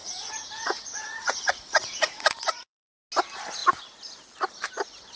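Broody bantam hen clucking in many short, quick calls, with a high cheeping of chicks behind her. The sound drops out for about half a second near the middle.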